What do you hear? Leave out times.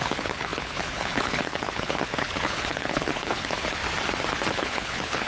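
Steady rain falling, a dense patter of many small drops.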